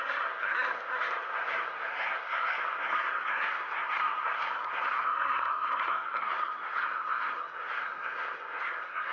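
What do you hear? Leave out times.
O-gauge model train running past: the MTH Y6b steam locomotive's sound system chuffing with a rapid regular beat, and a long train of hopper cars rolling and rattling along the track.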